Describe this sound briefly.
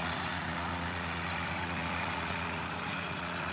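Diesel railcar train passing close by as it pulls out of the station.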